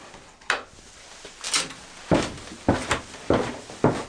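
Footsteps going down a stairway: a couple of scattered knocks, then steady steps a little over half a second apart from about halfway through.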